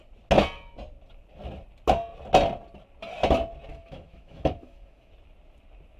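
An old sheet-metal cash box being handled on a steel workbench: about five sharp metal clanks, some ringing briefly, as it is picked up, turned over and knocked against the bench.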